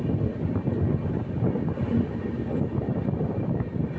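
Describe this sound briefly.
Passenger train coaches running on track, a steady rumble and clatter of wheels on rails heard from inside the coach at an open window.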